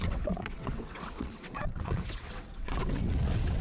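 Light clicks and knocks as a small bass is handled on a boat deck, then, about three seconds in, a loud steady low rumble takes over while a hooked fish is reeled in.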